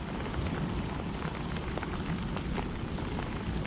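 Steady rain falling, with scattered sharp taps of drops landing close by.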